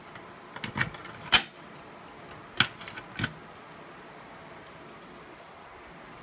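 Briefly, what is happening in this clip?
Sharp metallic clicks and clacks of a Simplex manual fire alarm pull station being worked by hand.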